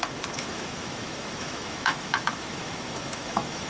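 A few light, sharp clicks, the loudest about halfway through, as a desoldered power transistor is fitted into the test socket of a handheld transistor tester.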